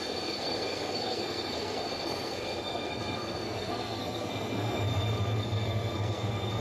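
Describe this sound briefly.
Saemaeul-ho passenger cars rolling past at a station platform.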